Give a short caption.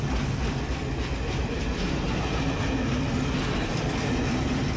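Diesel train passing close by.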